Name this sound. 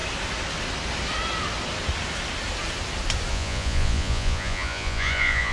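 bird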